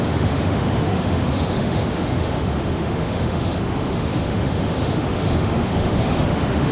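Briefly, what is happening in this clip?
Birds chirping in short, scattered calls over a steady rushing noise that is heaviest in the low end.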